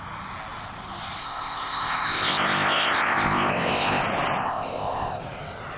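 Radio-controlled model BAE Hawk jet making a low, fast pass: its jet noise, a broad rushing sound, swells to a peak about two and a half seconds in and then fades as it climbs away.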